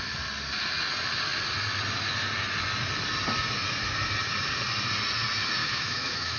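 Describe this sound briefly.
HO-scale electric model train running on its track: the steady whirr and rattle of the small locomotive motor and wheels on the rails.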